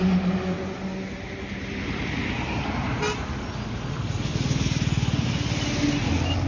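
Road traffic passing close by on a highway: a car and then a motorcycle drive past, their engine and tyre noise swelling and fading.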